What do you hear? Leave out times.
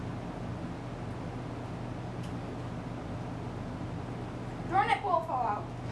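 A steady low hum with even room noise throughout.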